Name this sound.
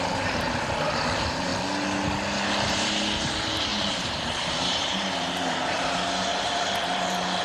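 tractor engine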